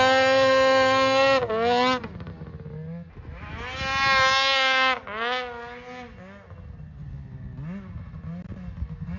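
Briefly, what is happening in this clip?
Ski-Doo 600RS race snowmobile's two-stroke engine revving hard over and over as the sled is popped up into wheelies. Each burst rises steeply in pitch and drops back to a low burble.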